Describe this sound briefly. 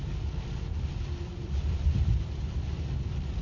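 Heavy rain hitting a car's windshield and roof at freeway speed, over a steady low rumble of road and engine noise heard inside the cabin.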